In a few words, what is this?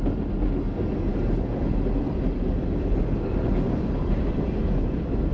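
freight train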